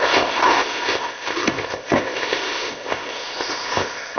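Cardboard being handled as a shipping box is opened and the inner cardboard boxes are lifted out: scraping and rustling of cardboard with sharp knocks, the loudest about half a second in, another about two seconds in and one near the end.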